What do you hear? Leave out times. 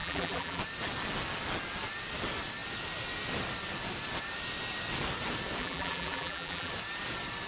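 Electric drill spinning a sanding disc with the steel hammer head pressed against it: a continuous rough, scraping grind of abrasive on metal.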